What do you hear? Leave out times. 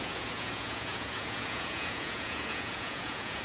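Steady machine noise of a PP tape extrusion line running at production, its bank of tape winders spooling yarn onto bobbins: an even, unchanging noise with a low hum underneath.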